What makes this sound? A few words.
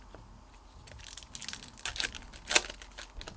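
foil wrapper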